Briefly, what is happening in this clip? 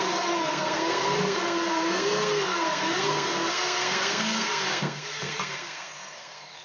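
Corded electric drill boring a large hole through plywood.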